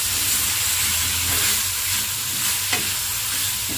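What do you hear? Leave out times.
Wood ear mushrooms, carrot and chicken sizzling in a hot stainless steel wok as they are stir-fried with a wooden spatula, with a few knocks of the spatula against the pan.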